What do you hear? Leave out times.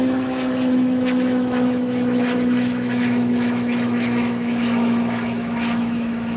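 Low-flying aircraft passing overhead.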